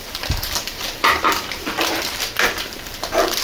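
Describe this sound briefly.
Metal spoon stirring and scraping through watery paneer gravy in a non-stick kadai, with scattered clinks and a few short squeaky notes.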